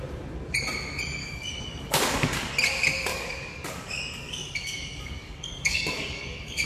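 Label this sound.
badminton racket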